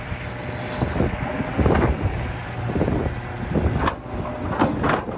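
Large Hitachi ZX670LC hydraulic excavator working: its diesel engine runs steadily under load. Irregular knocks and clatters from digging and loading come through, several of them in the second half.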